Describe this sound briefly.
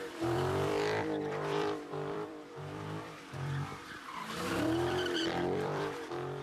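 Dodge Charger's V8 revving hard through burnouts and donuts, rear tyres spinning and squealing on the asphalt.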